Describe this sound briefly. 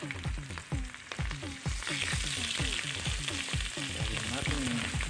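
Dried salted fish (tuyo) frying in hot oil in a pan.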